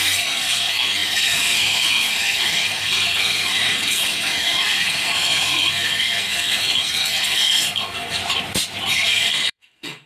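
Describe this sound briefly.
Steel sword blade ground against an abrasive grinding wheel.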